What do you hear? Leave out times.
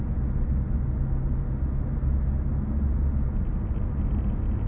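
A car driving, with a steady low engine hum and road rumble throughout. The engine note steps up and down in pitch a few times as the speed changes.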